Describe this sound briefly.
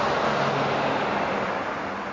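City bus driving.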